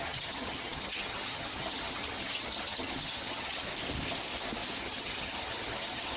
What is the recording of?
Soundscapes > Nature
RAIN Freezing, Cold Winter Night Nicholas Judy TDC
Freezing rain in a cold winter night.
cold, freezing-rain, nature, night, Phone-recording, winter